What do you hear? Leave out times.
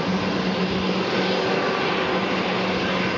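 Jet engines of taxiing airliners at taxi power. First a Boeing 777-300ER's GE90 engines give a deep hum that rises slowly in pitch.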